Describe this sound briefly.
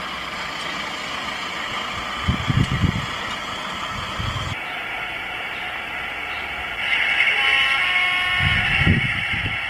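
Sound-equipped (DCC) model diesel locomotive playing a steady diesel engine sound through its small speaker as a train of mineral wagons rolls past.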